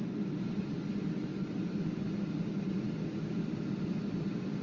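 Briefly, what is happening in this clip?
Cabin noise heard inside a Boeing 757-200 beside the wing on landing: a steady rush of engine and airflow noise.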